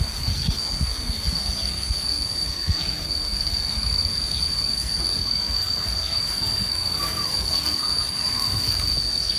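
Insects holding one steady, high-pitched drone, with several short falling chirps over it and a faint low rumble beneath.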